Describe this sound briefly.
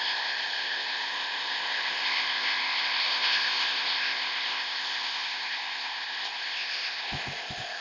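Go-kart running laps, its motor note rising and falling through the corners, with steady rattling from the kart and a few sharp clicks.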